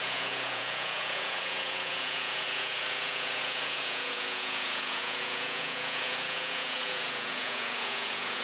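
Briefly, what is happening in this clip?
Cub Cadet garden tractor engine running hard under load as it drags a weighted stoneboat sled in a stock-class pull, its pitch wavering slightly as the load builds.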